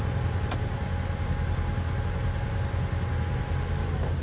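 UTV engine idling steadily, a low rumble with a steady hum over it, and one sharp click under a second in.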